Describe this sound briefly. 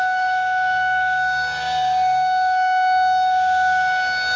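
Federal Signal 2001-SRNB rotating electromechanical warning siren sounding its steady alert tone.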